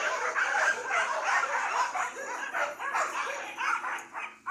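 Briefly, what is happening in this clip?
Dog yipping and barking excitedly, almost nonstop in rapid calls.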